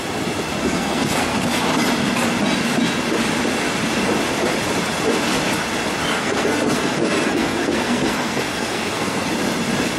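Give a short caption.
Passenger train running, heard from on board: steady rolling noise from the wheels.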